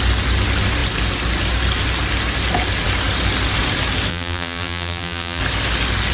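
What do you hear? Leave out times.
Hot oil sizzling and bubbling steadily as breaded chicken pieces deep-fry in a pan, a constant rain-like crackle.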